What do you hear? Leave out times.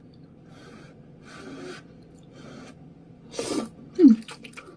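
Close-up eating sounds: wet chewing and mouth smacks on a fried battered eggplant fritter and spicy ramen noodles, with many small clicks.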